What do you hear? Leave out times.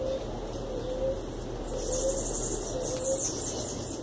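Ruddy ground dove cooing.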